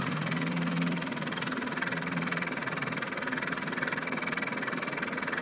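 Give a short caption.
An opened 3.5-inch floppy drive running its motors.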